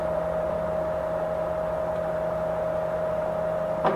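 Ganesh GT-4480 heavy-duty engine lathe running under power while threading, with the lead screw turning and the half nut engaged: a steady whine over a low hum.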